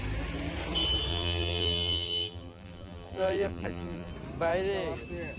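Street traffic: a motor vehicle engine runs close by with a high steady tone over it for about two and a half seconds, then drops away. After that, voices call out briefly twice.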